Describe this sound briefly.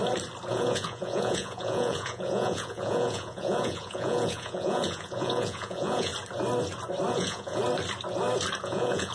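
Consul Maré Super 10 kg top-loading washing machine agitating its load.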